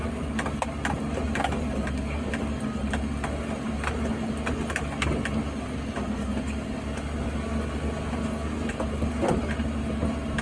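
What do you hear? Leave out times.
Vehicle engine running steadily at low speed, heard from inside the cabin, with scattered knocks and rattles as the vehicle jolts over a rutted, steep dirt track.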